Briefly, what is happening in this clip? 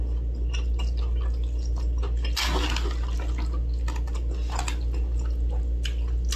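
Chopsticks mixing jjolmyeon noodles through their sauce in a bowl: scattered soft wet squelches and clicks.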